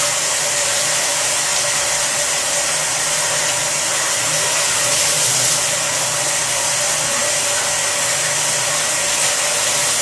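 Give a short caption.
Coconut-milk curry sauce simmering in a frying pan.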